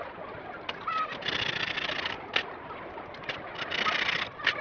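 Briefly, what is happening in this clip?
Wooden frame pieces being handled and fitted together by hand, with scattered knocks and clatter.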